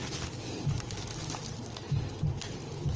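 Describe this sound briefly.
Plastic bubble wrap crinkling and crackling as it is handled and pulled apart, in irregular bursts.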